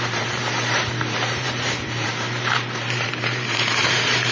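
Thin plastic produce bag crinkling and rustling as it is handled, louder near the end, over a steady low hum.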